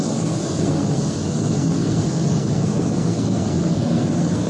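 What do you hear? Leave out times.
Steady rushing background noise with no clear pitch.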